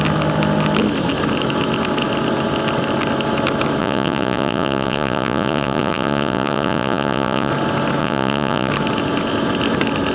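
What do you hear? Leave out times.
Motorcycle engine running under way, with steady wind and road noise.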